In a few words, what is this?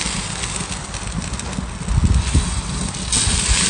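grilling meat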